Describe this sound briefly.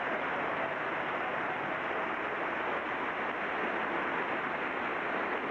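Sustained applause from a large crowd, a steady, dense wash of clapping.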